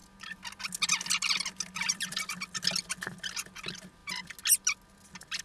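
Irregular clicking, scraping and rustling from gaming-chair parts and screws being handled and worked together during assembly.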